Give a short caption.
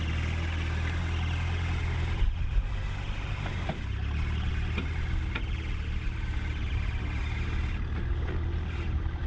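Ferguson TE20 tractor's four-cylinder engine running steadily as it pulls a disc cultivator through the soil, with a few sharp knocks over the steady hum.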